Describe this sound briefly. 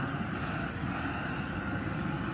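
Bottled-gas flame torch burning with a loud, steady rushing noise as it singes the bristles off a slaughtered pig's carcass.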